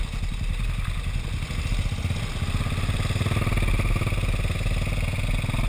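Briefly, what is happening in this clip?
Motorcycle engine running on a gravel road, heard from a camera on the moving bike, with wind rumbling on the microphone.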